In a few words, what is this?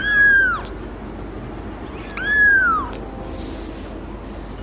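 kitten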